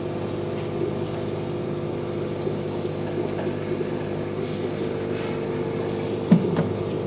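Aquarium internal filter running: a steady electric hum with water bubbling and trickling at the surface. A single thump sounds about six and a half seconds in.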